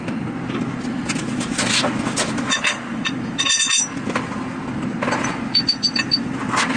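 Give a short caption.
Flat-pack furniture parts being unpacked and handled: white metal mesh panels and metal tubes knocking and clattering, and cardboard packaging rustling and scraping, in many short irregular knocks with bursts of rattling. A steady low hum runs underneath.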